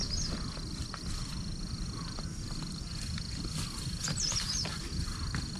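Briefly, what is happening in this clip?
A steady high-pitched insect trill.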